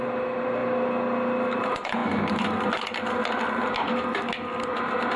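Hard drive shredder's motor running with a steady hum while its rotating cutter blades grab a hard drive; from about two seconds in, a string of sharp, irregular cracks and snaps as the drive's casing and circuit board are torn apart.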